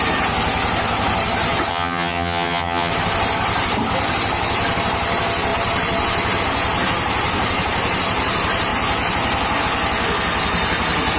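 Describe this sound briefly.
Sawmill band saw running steadily: a constant high hiss over a low, even hum from its drive.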